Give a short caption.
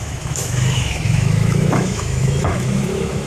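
Large knife chopping through yellowfin tuna onto a wooden chopping block.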